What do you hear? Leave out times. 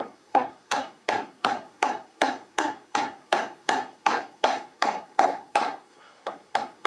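A hammer striking steel socket extensions set in the holes of an ATV rear axle bearing carrier, knocking the carrier round in its housing so its tab lines up with the slot.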